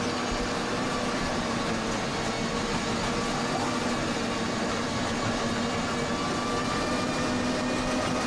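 Small amusement-park train running along its track, heard from an open passenger carriage: a steady rumble of wheels and a droning locomotive hum whose pitch creeps slowly upward as it goes.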